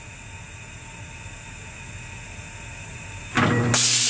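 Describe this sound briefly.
Spray gun of a Spraymation automatic test panel machine making painting strokes.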